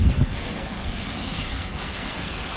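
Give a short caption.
Aerosol spray-paint can hissing as paint is sprayed onto a concrete wall, in long spurts with brief breaks.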